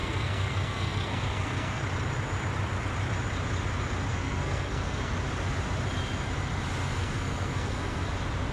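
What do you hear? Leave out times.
Steady low drone of idling diesel engines among parked semi-trucks and trailers, with thin steady whines above it.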